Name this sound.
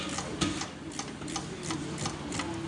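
ratchet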